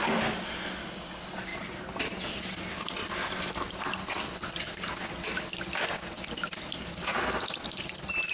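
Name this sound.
water tap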